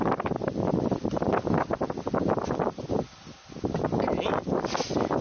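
Wind buffeting the camera microphone in uneven gusts, with a short lull about three and a half seconds in.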